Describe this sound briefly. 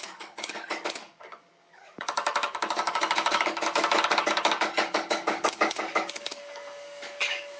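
Wooden mallet tapping pine louver slats into a door frame: two long runs of rapid knocks.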